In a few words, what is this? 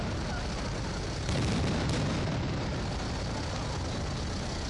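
fireworks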